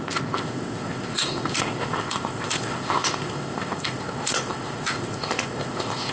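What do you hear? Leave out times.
A person chewing a mouthful of soft food, ackee and saltfish with callaloo and rice, close to the microphone. Sharp mouth clicks and smacks come at irregular intervals.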